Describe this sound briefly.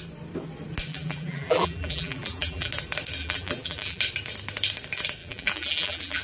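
Spices and chillies frying in hot oil in an aluminium pressure cooker.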